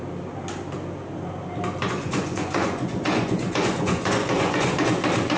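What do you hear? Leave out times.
Two metal spatulas chopping and scraping on a steel ice-cream cold plate, working sapodilla fruit into the ice cream base.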